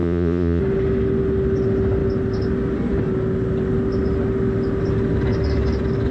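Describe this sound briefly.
Compact tracked excavator running and working, heard from the operator's seat: a loud, steady engine rumble with a steady whine over it.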